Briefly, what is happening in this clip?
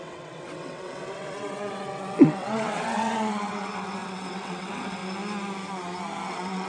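DJI Phantom 3 quadcopter's four propellers making a steady multi-tone whine.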